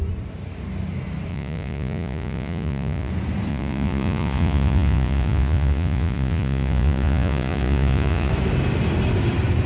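Steady low rumble of vehicle and traffic noise.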